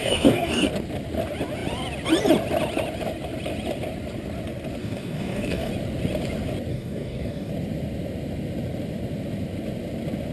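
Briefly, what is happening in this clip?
Electric RC monster truck's motor and gears whining as it drives.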